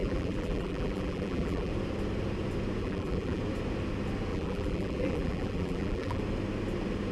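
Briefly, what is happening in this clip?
Steady low mechanical hum and rumble of room noise.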